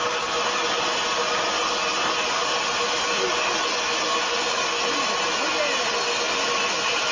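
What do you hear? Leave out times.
Diamond wire saw running steadily, its standard-type diamond wire dry-cutting a steel H-beam: a steady grinding noise with a constant whine.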